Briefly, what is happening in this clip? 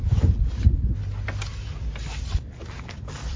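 Clicks, knocks and clanks of an aluminium tow pole being handled and seated in its mount under a boat's Bimini top, over a steady low rumble.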